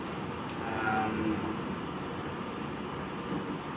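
Steady room noise from air conditioning, with a thin constant high whine over it. A brief faint voice murmurs about a second in.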